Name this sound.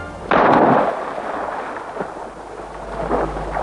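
splash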